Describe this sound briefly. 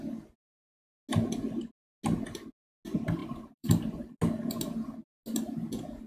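About ten short bursts of clicking and handling noise from working a computer mouse and keyboard, each cutting off to dead silence in between, as a noise-gated microphone does.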